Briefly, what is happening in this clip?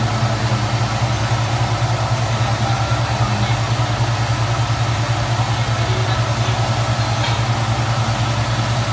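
Threading machine running as it cuts threads in a neck ring.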